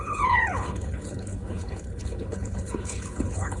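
Newborn puppy crying once, a thin high squeal that slides down in pitch and lasts under a second, as the mother dog licks it clean. It is a sign the pup is starting to breathe. Faint wet licking ticks follow.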